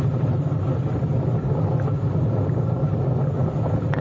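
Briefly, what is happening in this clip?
Steady low wind rumble buffeting the action camera's microphone while riding a bicycle along a dirt path, with a few faint ticks now and then.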